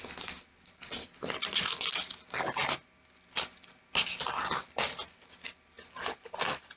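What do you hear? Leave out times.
Crinkling and rustling of a vinyl record set's packaging being handled, in irregular bursts of varying length.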